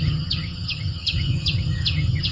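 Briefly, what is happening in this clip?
Rural field ambience.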